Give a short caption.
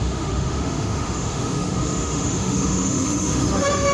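Steady rumble of engine and tyre noise while travelling in slow city traffic.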